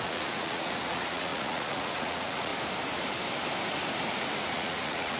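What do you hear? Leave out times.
Rocky mountain stream rushing and cascading over boulders: a steady, unbroken rush of white water.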